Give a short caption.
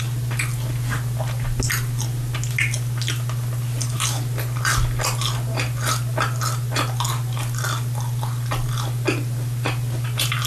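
A person chewing and biting sauce-coated boneless fried chicken close to the microphone, with many short wet clicks and crunches scattered throughout. A steady low hum runs underneath.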